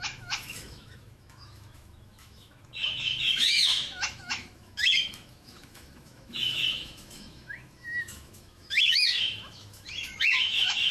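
Ring-necked parakeet giving harsh squawking calls in several short bouts, with a few short clicks near the start.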